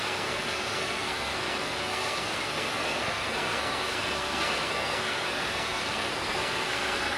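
Steady running noise of a Riello VFX 300 rotary transfer machine, an even hiss with a faint steady whine and no distinct cutting or impact events.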